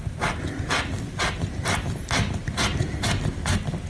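A self-drilling plastic drywall anchor being screwed by hand into drywall with a screwdriver, with no pilot hole. It makes short, faint crunching clicks about twice a second as the anchor cuts its threads into the gypsum.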